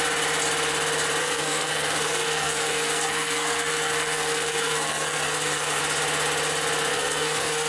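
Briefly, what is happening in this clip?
Old 8mm film projector running, a steady mechanical whirr with a constant hum.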